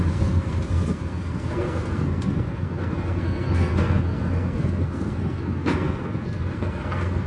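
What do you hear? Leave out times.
Diesel engines of Kobelco and Hitachi demolition excavators running steadily while their attachments break apart brick and concrete, with rubble crunching and clattering down.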